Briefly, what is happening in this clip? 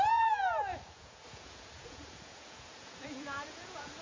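Steady rushing roar of the Agaya Gangai waterfall in heavy flow.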